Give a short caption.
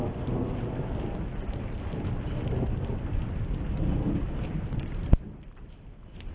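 Steady thunderstorm rain with a low rumble underneath.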